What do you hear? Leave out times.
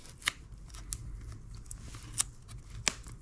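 Handling noise from unboxing a cardboard phone-case box: scattered sharp taps and clicks.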